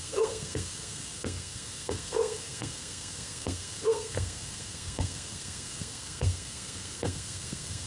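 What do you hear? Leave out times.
Irregular sharp knocks and clicks of a laptop and tools being handled on a desk.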